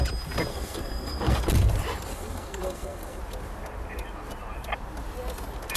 the sound of a hungarian taxi radio receiver and cash machine
international city scapes and social ambiences
Magyarország, European Union